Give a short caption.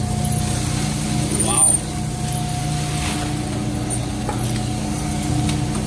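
Steady hum and low rumble of a 50-horsepower H-50 hybrid dual-shaft industrial shredder running.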